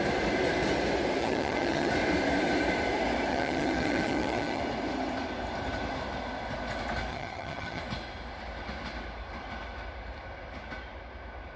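Passenger coaches of a train rolling past on the rails, a steady rumble of wheel and rail noise. It fades away after the last coach goes by about halfway through and the train moves off.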